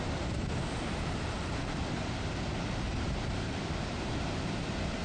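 Roar of Horseshoe Falls at Niagara: a steady, deep rush of falling water with no let-up.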